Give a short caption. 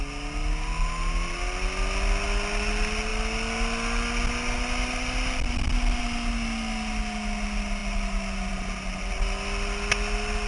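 Sport motorcycle engine heard from on board at track speed, its pitch rising and falling smoothly as the rider works the throttle through the corners, over a steady rush of wind.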